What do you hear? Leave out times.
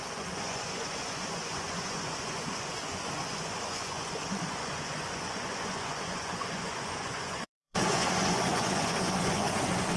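A small mountain stream rushing and splashing over rocks in a steady wash of water.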